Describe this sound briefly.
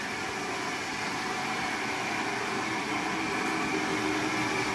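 Steady mechanical running of a belt-driven farm machine, its pulleys and V-belts turning.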